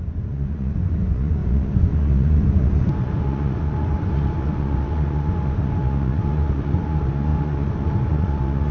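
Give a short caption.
Jet airliner cabin noise: a steady low rumble from the engines and airflow.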